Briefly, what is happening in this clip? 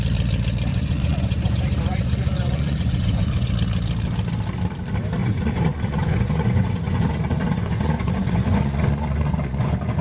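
Hot rod engines running at low speed as the cars drive slowly past, with people talking in the background.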